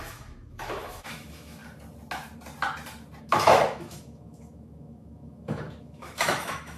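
Dishes being washed by hand in a kitchen sink: a run of short clinks and clatters as plates and cups knock together, the loudest about three and a half seconds in.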